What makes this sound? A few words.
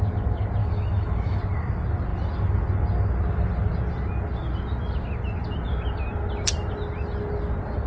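pocket knife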